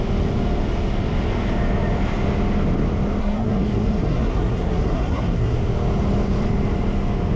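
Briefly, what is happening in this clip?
Steady running and road noise from a vehicle travelling along a street, with a constant hum and wind on the microphone.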